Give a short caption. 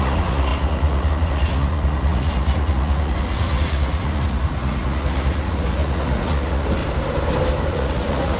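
A consist of several GE diesel-electric freight locomotives passing slowly at close range. Their engines make a deep, steady rumble, and the wheels roll over the rails with some clicking.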